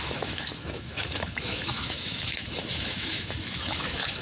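Footsteps through a flooded rice paddy, with wet rice stalks brushing and scattered small clicks and crunches; the sharpest click comes about two and a half seconds in.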